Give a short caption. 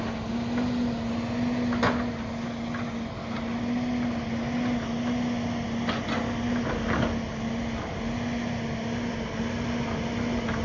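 Diesel engine of a tracked John Deere forestry machine running steadily at a constant speed.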